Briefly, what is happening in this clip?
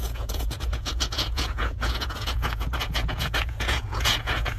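A can of expanding spray-foam insulation being dispensed into a gap, with an irregular crackling, scratchy sputter.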